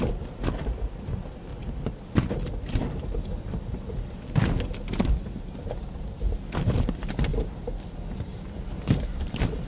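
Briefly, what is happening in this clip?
Automatic car wash heard from inside the car: water spray and wash brushes drumming and slapping on the windshield and body over a low rumble.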